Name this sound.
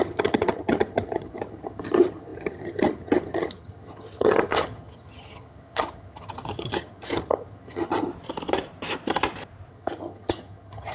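utility knife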